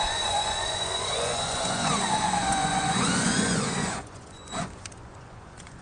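DeWalt 20V cordless drill driving a wood screw through bamboo half-round trim into the ceiling, its motor pitch wavering up and down, then stopping about four seconds in.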